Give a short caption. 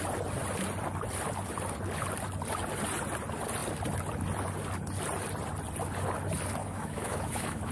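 Wind buffeting the microphone over water sloshing and splashing along an inflatable packraft's hull as it is paddled.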